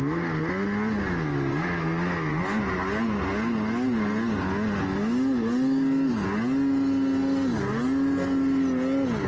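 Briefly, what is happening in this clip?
Snowmobile engine revving up and down over and over as the rider works the throttle through deep powder.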